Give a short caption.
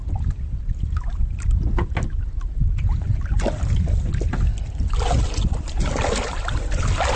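Seawater splashing and sloshing as a hand and arm work in the water beside a small boat, over a steady low rumble of wind on the microphone, with scattered sharp knocks.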